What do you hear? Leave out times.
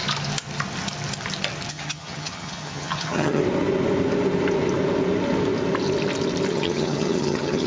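Eggs frying in hot oil in a wok: a steady sizzle full of sharp crackles and pops over a low hum.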